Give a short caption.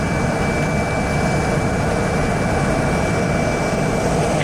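Jet airliner noise on the apron: a steady roar with a thin high whine on top.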